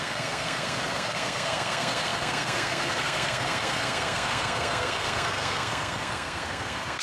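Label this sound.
background noise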